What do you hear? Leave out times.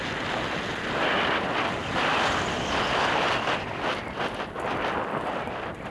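Wind rushing over the microphone of a mountain bike's onboard camera, mixed with the tyres rolling fast over dirt and gravel on a downhill forest trail.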